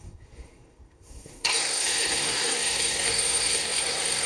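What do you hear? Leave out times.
Milwaukee M18 cordless drill giving a short burst.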